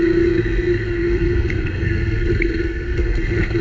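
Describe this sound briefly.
Motorcycle engine running steadily at a low cruising speed on a rough dirt road, its pitch holding even, with heavy wind rumble on the microphone and a few light knocks from the bumpy track.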